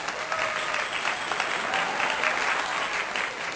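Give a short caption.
Applause from an audience, starting suddenly and running steadily as a dense patter of many hands clapping.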